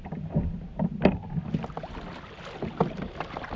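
Irregular knocks and clicks of gear and hull on a plastic fishing kayak, with one sharp click about a second in, over a steady low wind noise.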